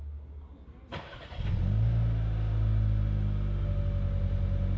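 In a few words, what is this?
car engine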